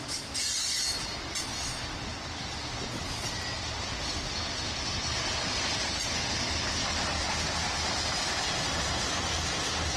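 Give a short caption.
Intermodal freight train's double-stack and trailer cars rolling past, a steady rumble and clatter of steel wheels on rail. Brief high wheel squeals come in a few times.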